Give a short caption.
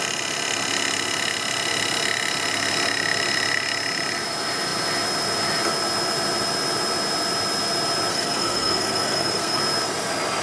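Milling machine spindle running a chamfer cutter through the edge of a white plastic tray.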